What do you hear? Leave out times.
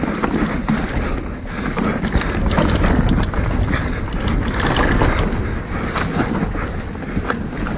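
Mountain bike descending a rocky dirt singletrack at race pace: wind rushing over the microphone, tyres rolling over dirt and stones, and the bike rattling with frequent sharp knocks as it hits rocks and bumps.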